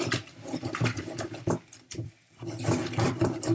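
Plastic soda bottle being shaken hard in rapid strokes, with a brief pause about halfway through.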